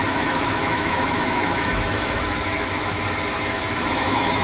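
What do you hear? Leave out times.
ProtoTRAK CNC lathe running under power as a carbide insert rough-turns a metal propeller shaft: a steady machine whine over an even hiss of the cut.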